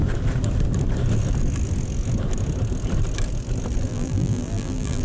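Commencal Meta hardtail mountain bike riding fast down a dirt trail: tyres rumbling over the packed dirt and the frame rattling with sharp clicks, under steady wind buffeting on the microphone. A thin high whine runs from about a second in.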